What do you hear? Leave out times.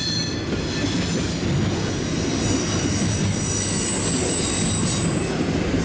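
Double-stack intermodal well cars rolling past: a steady rumble of steel wheels on rail.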